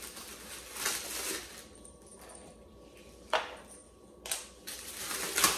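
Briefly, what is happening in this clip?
A plastic parts bag crinkling in repeated bursts as it is handled, with sharp clicks and clinks of small plastic knobs and bolts for a Sun Joe electric mower's handle being taken out and set down on a hard floor.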